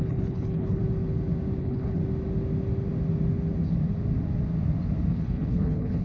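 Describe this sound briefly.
Airbus A320 cabin noise over the wing: a steady low rumble under the hum of its IAE V2500 jet engines.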